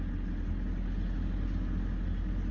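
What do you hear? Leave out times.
Vehicle engine idling steadily with a low rumble.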